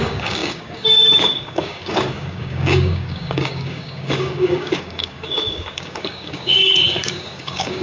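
Someone biting into and chewing crispy baked potato wedges: irregular crisp crunches with chewing sounds between them.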